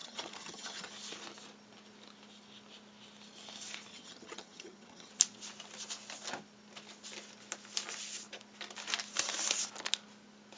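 Cardboard record jackets and a paper inner sleeve being handled: rustling and sliding with light taps, a sharp tap about halfway through and a burst of rustling near the end as a vinyl record in its paper sleeve is pulled out.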